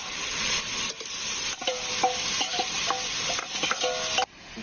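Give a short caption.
Food sizzling as it fries in a pan, with a spatula scraping and knocking against the pan as it is stirred.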